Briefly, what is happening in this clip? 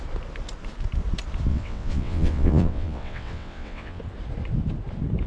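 Footsteps on a steep tarmac path, heard through a body-worn action camera, over a fluctuating low rumble of wind on the microphone.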